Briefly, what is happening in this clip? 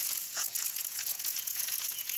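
Gritty crunching and crackling from a plastic baby walker's small wheels and frame moving over dry, sandy ground: a dense run of small clicks and scraping with no pauses.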